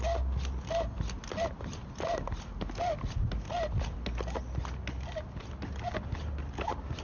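Short, wide-barrelled Lidl foot pump being stepped on in steady strokes, about one and a half a second. Each stroke gives a short rising-and-falling note with a click as it pumps up a high-pressure road bike tyre.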